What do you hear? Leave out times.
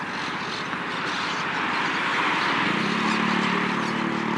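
Steady rush of city traffic.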